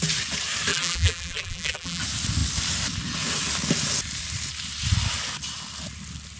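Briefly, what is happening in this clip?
Food frying in a pan: a steady sizzle with scattered small clicks.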